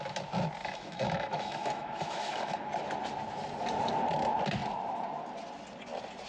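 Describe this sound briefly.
Plastic steering-column trim being handled and worked loose, with scattered clicks and knocks.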